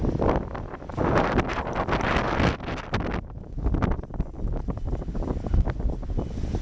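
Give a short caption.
Storm wind buffeting a phone's microphone in gusts, with rain.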